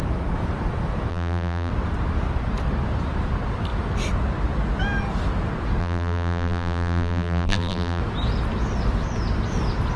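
A ginger stray cat meows once, about halfway through, over a steady low background rumble. A couple of sharp clicks follow, and near the end comes a quick run of short, high, falling chirps.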